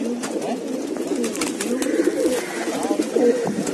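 Domestic pigeons cooing, several overlapping coos in a steady stream.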